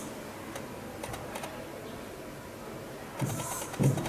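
Pen or stylus strokes on an interactive touchscreen board as digits are written: faint scattered taps and scratches, with a louder scratchy stroke near the end.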